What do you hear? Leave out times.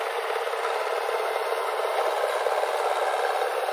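Diesel engines of a JCB 3DX backhoe loader and a tractor running, with rattling and scraping from the loader at work.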